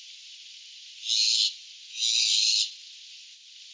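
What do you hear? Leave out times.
Jungle myna calling.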